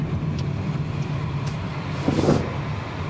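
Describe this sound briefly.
Road and engine noise heard inside a moving car's cabin, a steady rumble and hiss.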